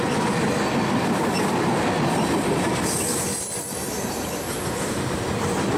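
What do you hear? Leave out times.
Freight cars rolling past close by: a loud, steady rumble of steel wheels on the rails, with thin wheel squeal coming and going.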